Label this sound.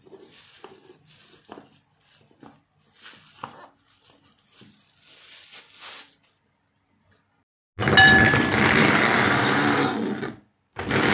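food chopper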